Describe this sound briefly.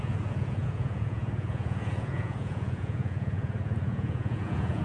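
Road traffic: motorcycles, a van and a car passing by, over a steady low rumble.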